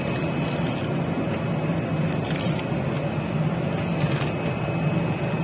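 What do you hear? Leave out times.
CNC flatbed knife cutting machine cutting corrugated cardboard.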